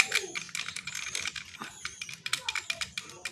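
Rapid, irregular metallic clicking and rattling from the loose pump lever linkage of an uklik pump-action air rifle as it is waggled by hand. The rattle is the sign of play in the pump: the pins and roll-pin holes in the pump lever have worn wide.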